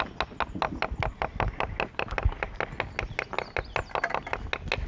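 Fast, even tapping on a fresh willow stick, about five light knocks a second, bruising the bark all over so that it separates from the inner wood.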